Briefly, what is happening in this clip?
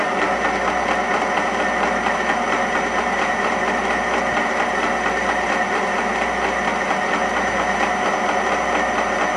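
South Bend metal lathe running under power feed, a boring bar taking a slow cut inside a spinning blank of unhardened A2 tool steel. A steady machine hum and whir.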